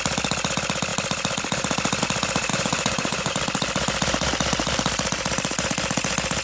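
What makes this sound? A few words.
model aircraft engine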